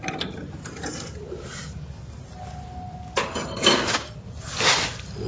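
Handling noise from working inside an open desktop computer case: scattered light clicks and several short rustling scrapes among the cables and connectors, the loudest bunched in the second half.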